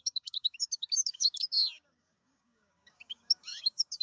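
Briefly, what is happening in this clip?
Wild-caught European goldfinch singing.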